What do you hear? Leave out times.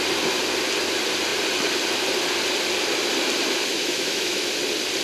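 DD51 twin-engine diesel locomotive running away into the distance, its engine noise a steady rumbling hiss that slowly fades.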